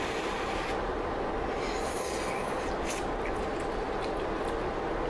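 A person blowing on a forkful of hot noodles to cool them: several short, breathy puffs of air.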